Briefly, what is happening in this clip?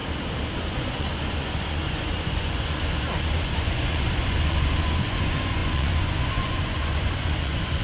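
Land Rover Defender pickup driving slowly closer, its engine and tyres heard over a steady low rumble of road traffic.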